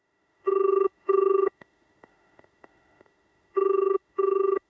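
Telephone ringing in a double-ring pattern: two short rings, a brief gap, and the pair repeats about three seconds later, a call ringing out before it is answered.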